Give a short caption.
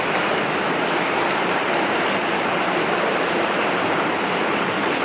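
Steady, even rushing hiss echoing inside an old railway tunnel, the tunnel's constant 'white noise', with a few faint ticks over it.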